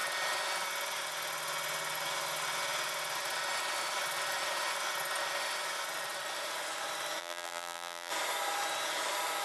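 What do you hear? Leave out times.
Electric mixer with a whisk attachment running steadily as it whips egg whites from a thin froth into a thick white meringue foam.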